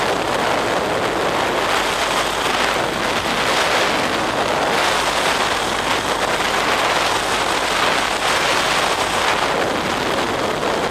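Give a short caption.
Wind rushing over the microphone of a camera flying with a paraglider.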